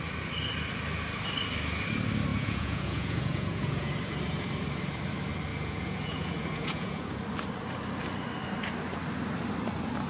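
A motor vehicle's engine running steadily in the background, a low continuous hum, with a few light clicks and a thin high tone for about a second and a half near seven seconds in.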